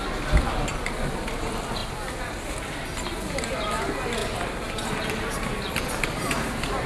Travelers to and from the Station hall, Messages broadcast station, Binaural recordings, Zoom H4n+ Soundman OKM II